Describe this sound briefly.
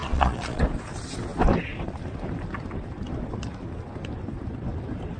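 Racehorse galloping on turf, its hoofbeats under steady wind noise on the jockey's camera microphone.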